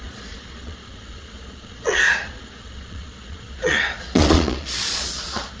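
A man's sharp, forceful exhalations, one with each rep of a single-arm cable triceps extension, about every two seconds. The loudest comes about four seconds in, together with a low thud.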